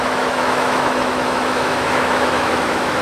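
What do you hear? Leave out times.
2020 Jeep Gladiator's 3.6-litre V6 running at low trail speed with a steady hum as the truck crawls closer over rock and sand, the sound slowly growing louder.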